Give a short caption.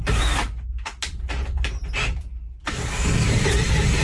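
Cordless drill boring a hole through a door.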